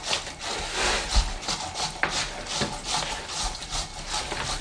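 Bare hands kneading dough in a plastic mixing bowl: irregular squishing and rubbing strokes, with a dull knock about one and a half seconds in.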